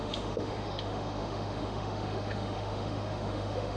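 River water flowing, a steady rush close to the microphone, with two short clicks in the first second.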